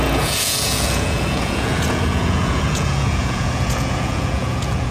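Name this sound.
garbage truck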